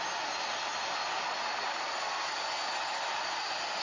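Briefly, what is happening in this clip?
Rear-mounted turbofan engines of an Embraer Legacy business jet running steadily at low taxi power: an even rushing hiss with a faint high whine over it.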